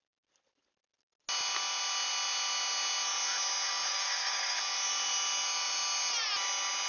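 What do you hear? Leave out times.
A few light clicks, one sharp.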